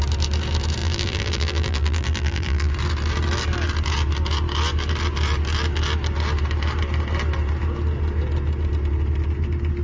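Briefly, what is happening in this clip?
Two-stroke triple snowmobile engine running at low revs with a rapid, crackly beat.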